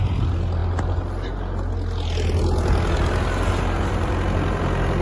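Farm tractor's diesel engine running steadily under load as it pulls a plough through dry soil, a little louder from about three seconds in.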